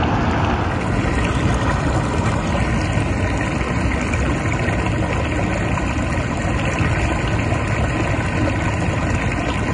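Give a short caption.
Steady running water: runoff from a sheared-off fire hydrant flowing along a street gutter, over a low hum of road traffic.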